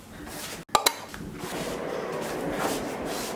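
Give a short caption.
Several separate sharp knocks.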